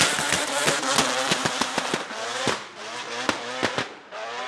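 Drift car's engine revving hard and rising and falling in pitch, with many sharp exhaust pops and bangs. The sound grows fainter near the end as the car pulls away.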